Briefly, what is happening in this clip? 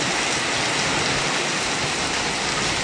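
Rain falling steadily, an even, unbroken hiss of rain with no change in strength.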